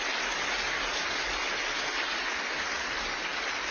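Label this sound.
applause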